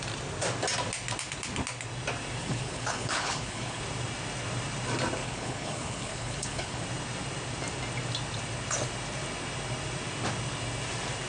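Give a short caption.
A nonstick frying pan clinks against the gas stove grate a few times, over a steady low hum.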